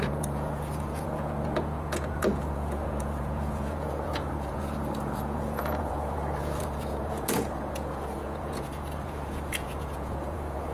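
Hand tool work on a car door speaker: a Torx screwdriver clicking and knocking against the screws and plastic speaker mount as it is unscrewed and lifted out of the door. There are scattered sharp clicks, with the loudest knocks about two and a half and seven and a half seconds in, over a steady low hum.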